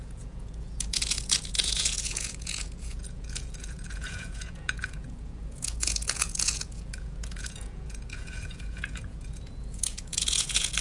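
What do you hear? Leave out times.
Hands crushing and crumbling crispy snacks and dry instant ramen noodle blocks in a bowl.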